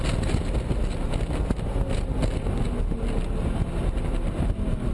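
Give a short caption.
2007 BMW Z4 M Coupe's straight-six, breathing through an aftermarket AFe intake, running hard at full throttle up through the gears, with heavy wind and road noise inside the cabin.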